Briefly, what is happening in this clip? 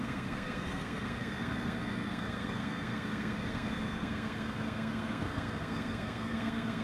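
Motorcycle engine running at a steady road speed on the rider's own bike.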